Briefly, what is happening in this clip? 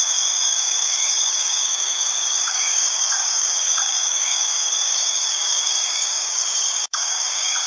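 Night chorus of crickets and other insects trilling steadily at several high pitches, with short chirps lower down repeating at irregular intervals.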